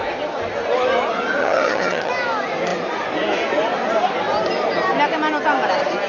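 Crowd chatter: many people talking at once, overlapping voices with no single speaker standing out.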